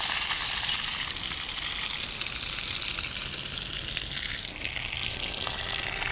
Sound effects > Objects / House appliances
Outdoor hose on high pressure then slowly turn off.
hose, pressue, off